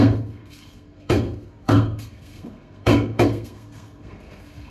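Heavy chopping strikes on a wooden block, as a cleaver cutting meat in a restaurant kitchen: five hard blows at uneven intervals, each ringing briefly.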